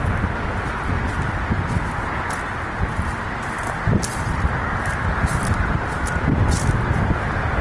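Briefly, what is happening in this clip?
Wind buffeting the microphone in an irregular low rumble, with a few faint clicks and rustles scattered through.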